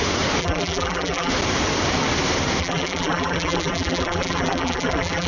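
Large man-made waterfall pouring over a stone wall into a shallow pool, giving a steady, even rush of falling water.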